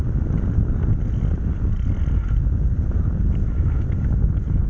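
Wind buffeting the microphone of an onboard camera on a sailing keelboat under way: a loud, steady low rumble with no break.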